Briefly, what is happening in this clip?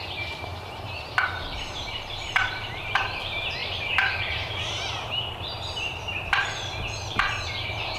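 Wild turkey gobbling with songbirds calling.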